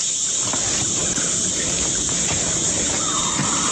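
Steady high-pitched chorus of rainforest insects, crickets among them, with a few faint ticks.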